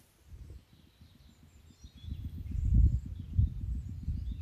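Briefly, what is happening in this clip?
Outdoor rural ambience by a river.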